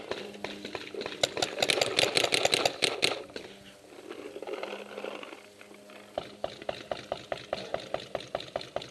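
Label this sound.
paintball marker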